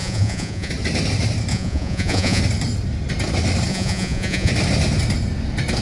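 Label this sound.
freight train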